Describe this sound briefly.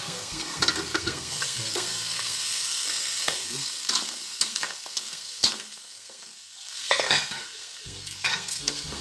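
Pork pieces frying and sizzling in a metal wok while a metal spatula stirs them, browning them golden.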